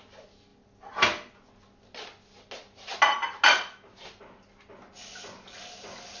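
A handful of sharp knocks and clatters, then a kitchen tap running steadily into the sink from about five seconds in.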